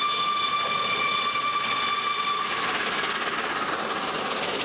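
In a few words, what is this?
steam locomotive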